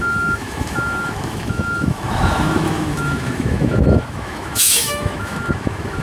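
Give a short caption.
Heavy diesel service truck driving off, its engine note rising and falling through gear changes.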